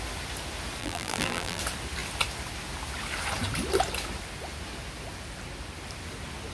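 Water sloshing and splashing around a person wading through a muddy channel, with irregular sharper splashes over the first half and the loudest about three and a half seconds in, then quieter sloshing.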